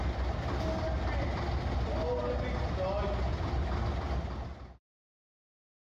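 Bus engine idling steadily, with voices over it; the sound fades out and stops about five seconds in.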